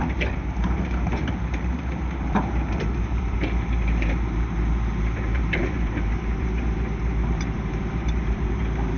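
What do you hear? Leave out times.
Diesel engines of Tata Hitachi crawler excavators running steadily, a low continuous hum.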